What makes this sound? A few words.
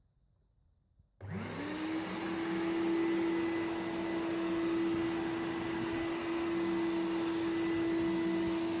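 vacuum cleaner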